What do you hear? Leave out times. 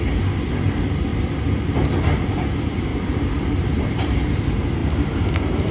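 Meitetsu 6000 series electric train running slowly into a station, heard from inside the front car.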